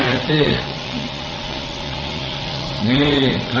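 A man's voice says a word at the start and speaks again near the end. In the pause between, a steady low hum with a faint hiss keeps going: the background noise of the sermon recording.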